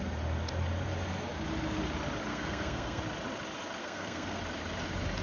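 Maserati GranTurismo MC Stradale's 4.7-litre V8 idling low and steady, dipping a little in the middle.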